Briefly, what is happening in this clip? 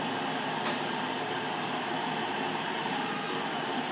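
Loud, steady mechanical drone with several held tones, the running machinery of a butcher's meat-cutting room.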